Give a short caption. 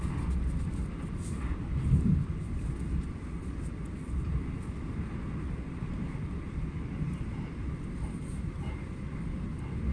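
Inside a moving electric passenger train: steady low rumble of the wheels running on the rails at speed.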